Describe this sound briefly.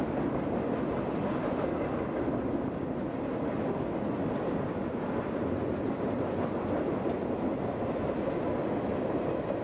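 Freight cars of a long mixed freight train rolling past: a steady, even rumble of steel wheels on the rails with a clickety-clack.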